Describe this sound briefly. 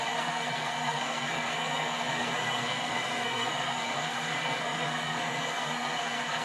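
Metal-turning lathe running steadily, a constant whine made of several steady tones at once.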